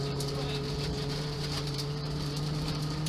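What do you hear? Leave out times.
Nissan Micra 1.0-litre rally car engine heard from inside the cabin, accelerating with revs climbing slowly.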